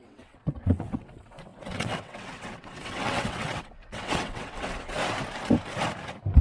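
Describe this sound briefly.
Handling noise: a few knocks.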